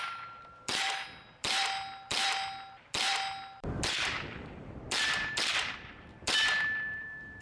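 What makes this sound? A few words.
rifle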